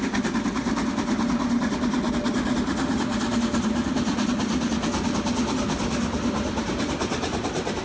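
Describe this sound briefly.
Steam locomotive 99 7247-2, a 1956 LKM-built metre-gauge 2-10-2T tank engine of the Harz narrow-gauge railway, working hard up the Brocken grade.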